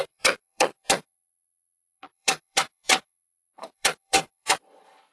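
Small magnetic balls snapping together as bars of them are pressed onto a magnet-ball wall: three runs of four or five sharp clicks, about three a second, with a soft scrape near the end.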